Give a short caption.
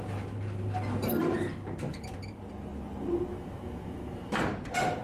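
Irregular metal clicks, clinks and knocks of hand work on the parking-brake clevis and cable rod under a 1949 Chevy 3100 truck, the rod being turned in to shorten the cable so the slipping parking brake will hold.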